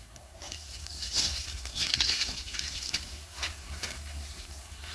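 Hand-lever bucket grease pump being worked: scattered clicks and short hissing squelches of the pump and grease, over a steady low rumble.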